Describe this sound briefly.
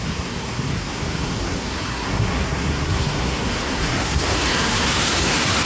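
Small garden waterfall splashing over rocks into a pond, a steady rush of falling water.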